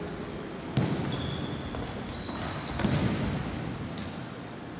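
Futsal ball kicked on a wooden sports-hall floor: a sharp thud about a second in and another about three seconds in, ringing in the large hall. A few brief high squeaks come between the kicks.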